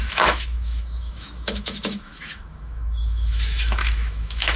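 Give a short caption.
Hand primer on a Zetor 4911 tractor's diesel fuel lift pump being worked by hand.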